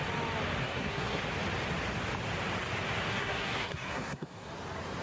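Steady, loud rush of water spray and mist from the fountain around the Universal globe. The noise dips briefly about four seconds in and then builds back.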